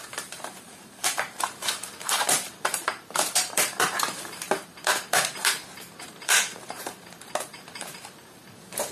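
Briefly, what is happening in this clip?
Plastic bottom access cover of a Lenovo ThinkPad W540 being fitted back onto the laptop and pressed down into its clips.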